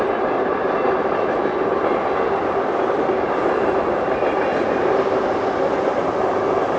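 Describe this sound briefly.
Freight train cars rolling past on the rails: a steady rumble of steel wheels on track with a faint constant hum.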